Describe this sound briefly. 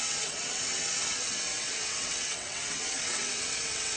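Electric-motor-driven transmission unit of a wooden pendulum clock, with wooden gears and clear acrylic drums holding steel balls, running continuously for testing instead of its normal one turn a minute.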